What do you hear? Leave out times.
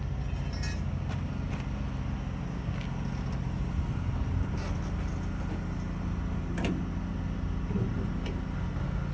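Semi-truck's diesel engine idling steadily.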